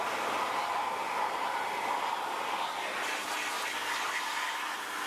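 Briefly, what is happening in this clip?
Pressure washer jet spraying water onto and into a bare aluminium engine block, a steady loud hiss of spray against metal.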